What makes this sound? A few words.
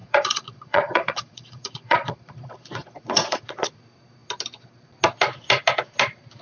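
band clamp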